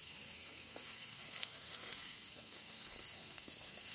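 Chorus of insects in the trees, a loud, steady, high-pitched buzz that does not let up.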